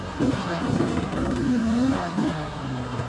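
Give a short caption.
Motorcycle engine under way, revving up and dropping again and again as the rider accelerates and shifts or backs off.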